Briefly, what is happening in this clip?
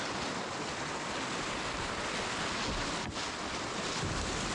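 Rushing whitewater of a class II–III creek rapid, a loud, steady rush heard from a kayak running through it, with a few low thumps.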